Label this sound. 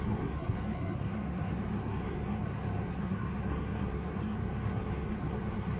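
boat engine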